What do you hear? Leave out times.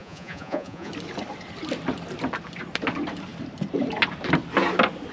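Spinning reel's drag ticking irregularly as a hooked king mackerel pulls line against the bent rod.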